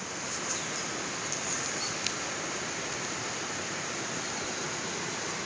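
Steady hiss of outdoor background noise that fades in at the start, with a few faint clicks in the first half.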